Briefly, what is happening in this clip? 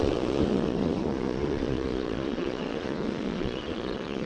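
Surf washing up the beach, with wind buffeting the microphone: a steady rushing noise.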